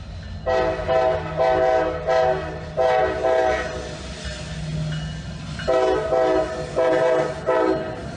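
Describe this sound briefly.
Norfolk Southern diesel locomotive air horn, loud: a long blast, two short blasts and another long blast.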